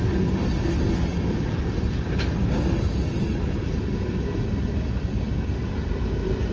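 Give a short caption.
Freight train's covered hopper cars rolling past, a steady rumble and clatter of steel wheels on rail.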